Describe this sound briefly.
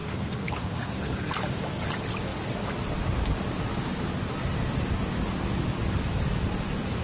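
Water sloshing and lapping as macaques swim and tussle in a pool, with a few faint splashes. Under it runs a steady high-pitched insect drone, and a low rumble slowly grows louder.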